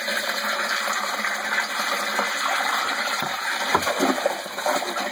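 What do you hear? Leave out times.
Water poured from a plastic bucket into a partly filled sump pit, splashing steadily into the water.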